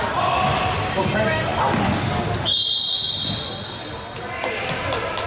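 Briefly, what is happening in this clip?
Basketball game sounds on a hardwood gym floor: the ball bouncing, sneakers squeaking and voices echoing in the hall.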